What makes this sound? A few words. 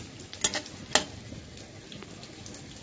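stirring pot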